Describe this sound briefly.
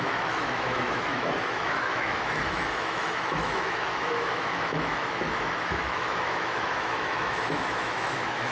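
Steady rushing noise of a large wall-mounted gym fan running, with a few faint knocks.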